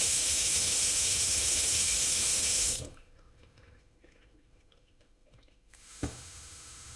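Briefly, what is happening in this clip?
Kitchen faucet running a steady full stream into a stainless steel sink.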